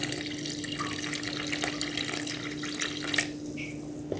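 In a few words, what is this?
pouring water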